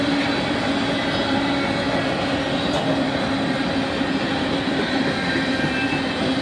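Train cars rolling past on the rails: a steady, continuous running noise with a constant low hum underneath.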